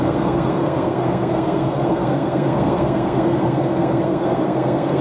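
Steady in-flight cabin noise of a Boeing 737-500 from a window seat over the wing: the CFM56-3 turbofan's drone and the rush of air past the fuselage. A steady hum over an even rush, with no change in level.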